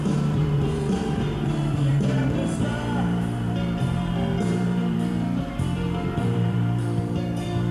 ex casino, Maribor - cafe salon
recorning of a live session with phone to radio aporee
saturday morning, spoken words, leaves of small red notebook
Maribor, Slovenia, 18 April 2015, ~11:00